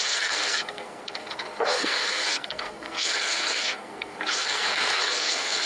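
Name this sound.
fishing reel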